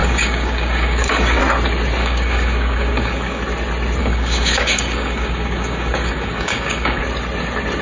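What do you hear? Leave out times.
Metal tongs clicking and scraping faintly against a metal sheet pan as fish steaks are turned over, in scattered clicks over a low steady hum.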